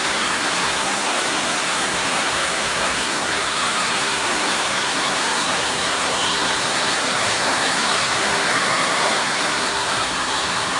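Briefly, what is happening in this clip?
Steady rush of flowing water, like a flooded stream.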